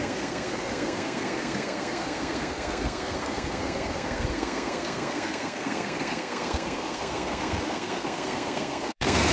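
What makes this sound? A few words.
river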